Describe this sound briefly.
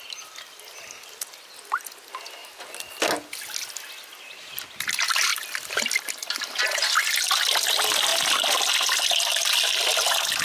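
Water splashing and trickling in a steel basin as skinned rabbit carcasses are washed by hand and lifted out dripping.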